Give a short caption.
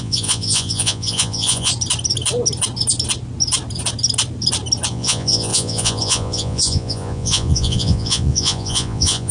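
Squirrel sounds.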